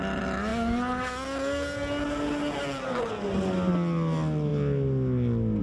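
Snowmobile engine revving up hard about half a second in and holding high, then its pitch falls steadily over the last three seconds, on a run at a snow jump for a backflip attempt.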